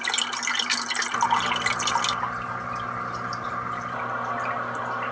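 Home aquarium's filter and air stone running: water trickling and bubbling with dense crackling, joined about a second in by a steady low hum under the bubbling.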